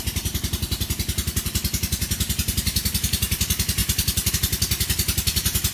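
A small single-cylinder engine idling steadily, with a fast, even chugging of about a dozen beats a second.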